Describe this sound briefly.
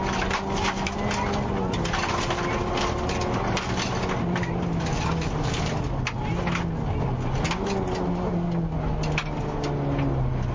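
Rally car engine heard from inside the cockpit, running hard on a gravel stage, its revs dipping and climbing again several times through gear changes. Gravel and stones clatter against the underbody in frequent sharp cracks.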